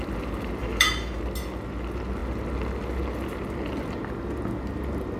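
Minced chicken, rice and green pepper simmering in broth in a pan, a steady bubbling hiss, stirred with a wooden spatula. A sharp ringing clink about half a second in, and a fainter one just after.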